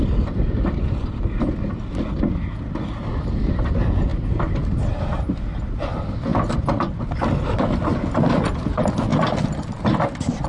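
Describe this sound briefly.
Draft horse's hooves clip-clopping as it walks, along with knocking and rattling of its harness and the vehicle it pulls.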